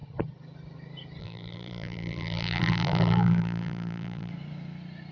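A motor vehicle passing: its engine swells over a couple of seconds, is loudest near the middle, then fades away.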